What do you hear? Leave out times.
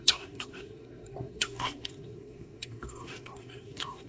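Close-up crunching and chewing of mouthfuls of soft freezer frost: irregular, crispy crunches one after another.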